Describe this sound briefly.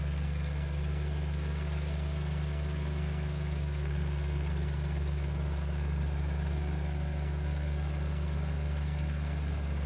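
Farm tractor's diesel engine running steadily under load as it drives a rear-mounted bund-forming implement through wet paddy mud.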